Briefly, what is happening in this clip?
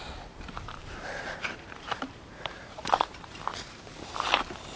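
Footsteps on a dirt trail and scattered clicks and knocks as a mountain bike is picked up off the ground and handled.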